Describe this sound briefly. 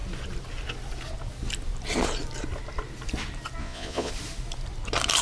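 Close-up eating sounds: a man chewing mouthfuls of rice and dal eaten by hand, with scattered short clicks and wet mouth sounds.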